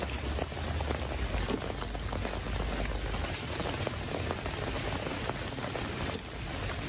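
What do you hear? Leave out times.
Steady rain falling, a dense hiss of many small drops hitting close to the microphone.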